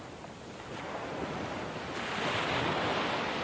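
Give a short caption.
Surf.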